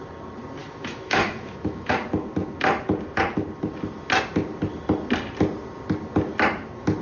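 A run of sharp, irregular clicks or taps, about two to three a second, starting a second or so in, over a faint steady tone.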